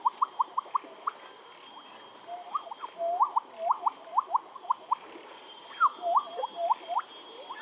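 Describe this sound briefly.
Rainforest wildlife: a steady high-pitched insect buzz.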